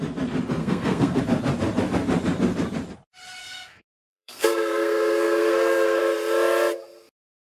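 Steam locomotive running with rapid, even chuffing at about six beats a second for about three seconds. After a brief faint tone, its steam whistle blows one long blast of several tones sounding together, which cuts off about three seconds later.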